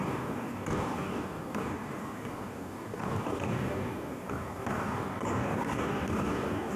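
Basketball bouncing on a sports hall floor while a wheelchair player dribbles: about ten sharp, irregularly spaced bounces, echoing in the large empty hall.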